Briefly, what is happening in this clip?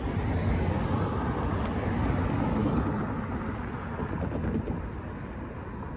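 Road traffic going by.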